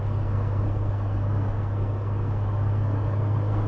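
Honda Gold Wing motorcycle cruising at a steady speed: an even, unchanging low engine drone mixed with wind and road noise.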